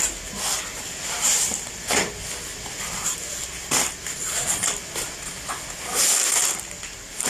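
Clear plastic sheet crinkling and rustling in irregular bursts as soft flatbreads are handled and pressed down on it, loudest near the end.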